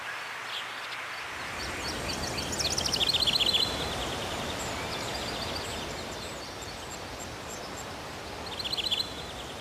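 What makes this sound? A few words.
birds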